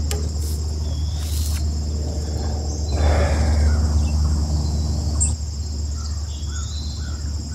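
Crickets chirring steadily in high, even bands over a low steady rumble, with a soft swell of rustling noise around the middle.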